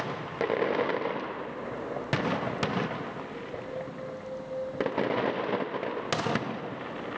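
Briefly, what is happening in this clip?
Fireworks display.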